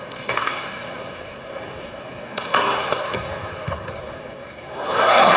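Badminton racket strikes on a shuttlecock during a rally, two sharp hits a little over two seconds apart with fainter taps between, then crowd cheering rising near the end as the point is won.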